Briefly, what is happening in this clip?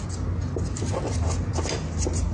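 Small handling sounds of an EVA foam collar piece being pressed and fitted onto a foam-covered tin can.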